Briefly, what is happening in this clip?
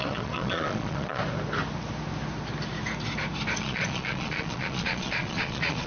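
Small dog panting rapidly, quick short breaths coming in spells that pause and start again, over a low steady hum.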